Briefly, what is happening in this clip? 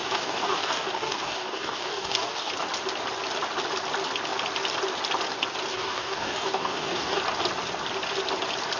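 Heavy rain falling steadily, a dense hiss with many close drop impacts.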